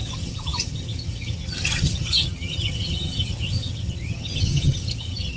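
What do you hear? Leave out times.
Shallow water splashing and sloshing as a man wades and gathers a wet cast net, with low thuds of his legs moving in the water.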